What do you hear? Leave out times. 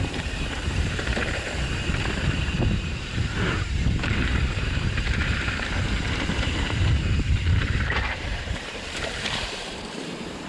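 Mountain bike riding down a dirt trail: knobbly tyres rumbling over dirt and rocks and the bike rattling, with wind buffeting the camera microphone.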